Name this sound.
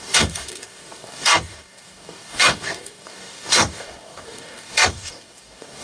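digging bar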